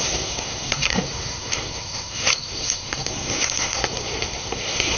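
Handling of a backpack and its contents: scattered light clicks and rustles over a steady low background hum.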